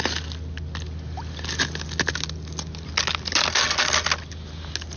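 Irregular crunching and rustling as a tip-up line is hand-pulled up through a hole in the ice: close handling noise from hands, clothing and the icy surface, loudest about three and a half to four seconds in.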